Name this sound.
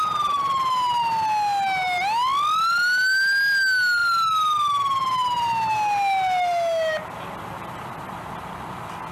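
siren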